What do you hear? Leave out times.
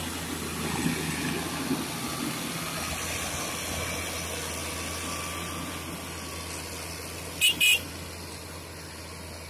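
Diesel engine of a Caterpillar 120K2 motor grader running steadily under load as it grades dirt.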